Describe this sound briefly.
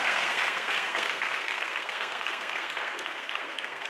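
Audience applauding.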